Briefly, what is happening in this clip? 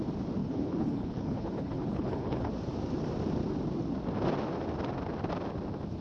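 Rushing airflow from flight on a hang glider buffeting the microphone of a glider-mounted camera.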